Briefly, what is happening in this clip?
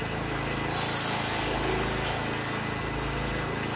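Bearcat SC-3206 chipper shredder with an 18 hp Duramax gas engine, running steadily while branches are fed in and chipped.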